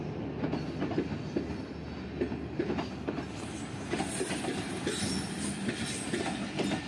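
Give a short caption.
Diesel locomotive of a passenger train passing close by.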